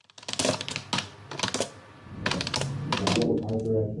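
A run of about nine sharp, irregular clicks and taps, typing-like in rhythm, over a low hum that comes in about halfway.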